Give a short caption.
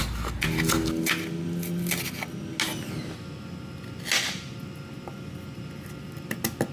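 A kitchen knife slicing garlic cloves on a wooden cutting board.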